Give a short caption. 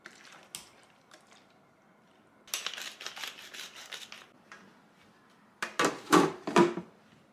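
Bamboo skewers of chicken and green onion being handled and laid in a stainless steel tray, with scattered light taps and clinks.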